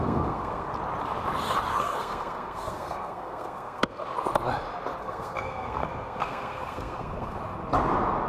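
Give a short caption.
Indoor ice rink sound during a stoppage in play: indistinct players' voices over a steady hall hum, with skate blades on the ice and scattered sharp knocks of sticks and pucks.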